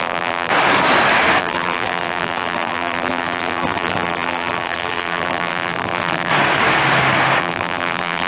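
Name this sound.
road traffic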